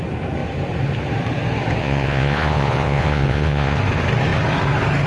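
A motor vehicle's engine running steadily nearby, slowly growing louder.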